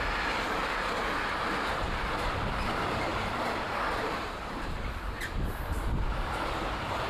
rudolstadt, station, freighttrain passing
Nearby the station at the railroad tracks. The sound of a fast freighttrain passing by. I was a bit astonished of the powerful wind that was effected by the train.
soundmap d - topographic field recordings and social ambiences